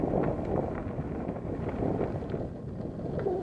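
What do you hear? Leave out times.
Wind rushing over the microphone of a bicycle-mounted action camera while riding.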